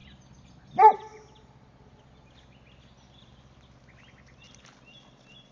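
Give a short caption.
A dog barking.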